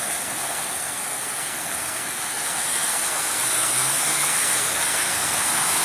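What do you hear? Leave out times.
Cars driving slowly through a flooded street.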